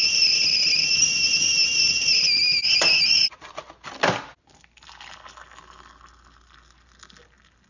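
Glass stovetop kettle whistling at the boil, a steady high whistle that cuts off suddenly about three seconds in as it comes off the heat. A couple of sharp knocks follow, then faint hot water pouring into a mug.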